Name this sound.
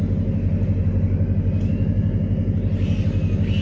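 RC car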